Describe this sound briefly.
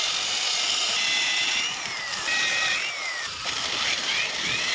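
Corded electric hand drill running as it bores into wood, a steady whine that sags and rises in pitch as the bit bites and frees. It stops and restarts briefly a few times.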